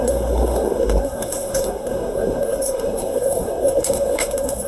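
Crisp raw leafy-vegetable leaves being torn apart by hand, giving a few sharp snapping crackles, the loudest about four seconds in, over a faint steady hum.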